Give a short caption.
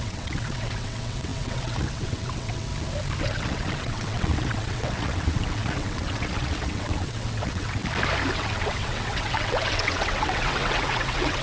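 Minn Kota electric trolling motor pushing a small boat slowly across shallow water.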